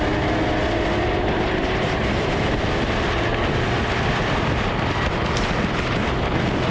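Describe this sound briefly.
Can-Am Ryker Rally 900's Rotax three-cylinder engine running at highway speed, with heavy wind noise on the microphone.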